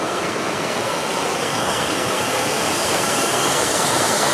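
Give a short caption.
Rushing, splashing river water pouring over flat rock ledges and through a concrete sluice opening in a small waterfall.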